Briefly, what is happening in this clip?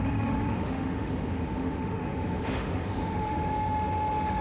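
El 18 electric locomotive standing at a platform, giving off a steady hum with a few held tones over it and a couple of faint knocks.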